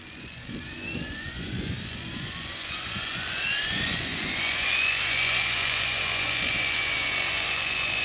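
Large electric RC helicopter (Align T-Rex 700E stretched to 800 size, 820 mm carbon blades) spooling up on the ground. The motor and gear whine rises in pitch and grows louder for about five seconds, then holds steady as the rotor comes up to speed, with the swish of the main blades underneath.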